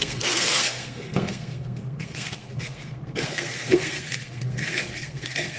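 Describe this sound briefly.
Baking paper rustling and crinkling as it is pulled from its box and pressed and folded into a loaf pan, in irregular bursts, with a couple of short sharp knocks.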